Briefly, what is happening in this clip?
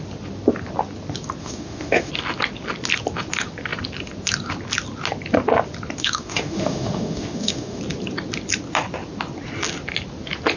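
Close-miked eating sounds: chewing of soft cake and cream.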